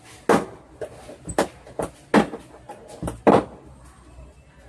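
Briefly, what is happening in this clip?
Sharp knocks and clacks of the LED TV set being handled on a tile floor: about six, irregularly spaced.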